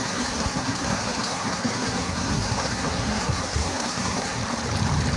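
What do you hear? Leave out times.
Outdoor ambience: a steady rushing, trickling noise of running water.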